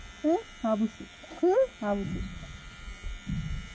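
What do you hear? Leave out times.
Electric hair clippers buzzing steadily as a small child's hair is cut.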